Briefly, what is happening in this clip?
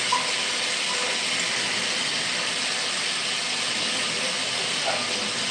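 Countertop blender running steadily, blending powdered milk with hot water and sweetener into homemade condensed milk.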